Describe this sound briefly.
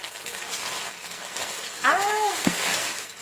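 Plastic shipping bag rustling and crinkling as a wrapped handbag is pulled out of it.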